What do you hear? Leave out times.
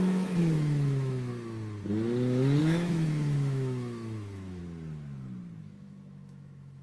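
Off-road 4x4's engine revving hard again and again as it churns through a deep mud rut.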